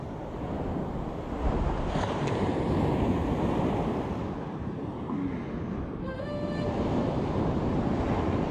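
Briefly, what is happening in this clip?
Wind buffeting the microphone over the steady rush of surf breaking on a sandy beach.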